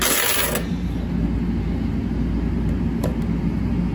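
Coins clinking and rattling as a hand stirs them in the metal bucket of a slot machine's coin hopper. This stops within the first second, leaving a quiet room with one faint click about three seconds in.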